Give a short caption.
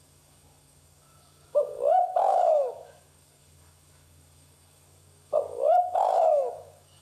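Spotted dove cooing.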